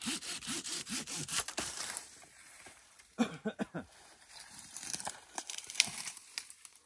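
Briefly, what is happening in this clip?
Hand pruning saw cutting through pine branches.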